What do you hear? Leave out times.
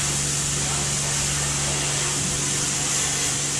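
Steady hum with a hiss from car-wash machinery.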